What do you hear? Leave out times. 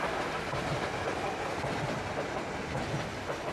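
Hessische Landesbahn Class 440 electric multiple unit (Alstom Coradia Continental) passing close by: a running rumble builds as it approaches.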